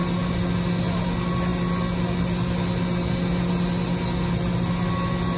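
SNK HPS-120B 5-axis horizontal high-speed profiler running a machining cycle inside its coolant-misted enclosure. The sound is a loud, steady drone with one strong low tone over a wash of noise.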